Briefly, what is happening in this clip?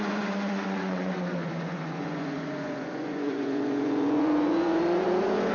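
Onboard sound of a racing motorcycle's engine at high revs on track.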